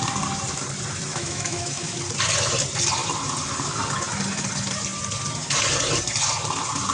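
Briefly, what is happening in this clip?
Kitchen tap running into a drinking glass held over an aluminium pot in a stainless steel sink, as the pot is filled glass by glass.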